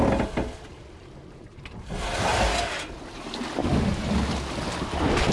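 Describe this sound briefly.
Rivian R1T electric pickup's tyres churning and splashing through a water-filled mud rut, with several loud surges of sloshing as the wheels push through the mud. No engine note: the electric drive is near silent under the tyre and water noise.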